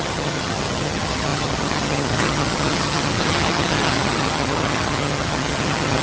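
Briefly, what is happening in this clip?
Steady rushing noise, even throughout.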